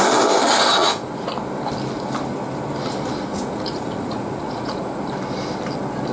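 A loud slurp of ramen noodles lasting about a second and a half, followed by quieter chewing with a few faint clicks.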